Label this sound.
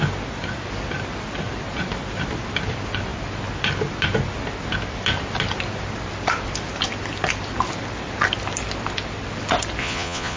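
slime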